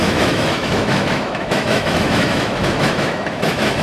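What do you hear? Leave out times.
CSX local freight train rolling past at close range.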